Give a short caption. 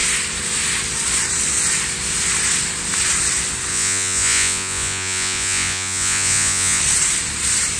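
Engine-driven high-pressure sprayer running steadily, its motor hum under the continuous hiss of spray from a hose-fed spray gun.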